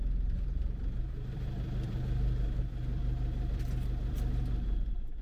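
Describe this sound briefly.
Mercedes-Benz MB-trac tractor's diesel engine running steadily, with a deep, even hum.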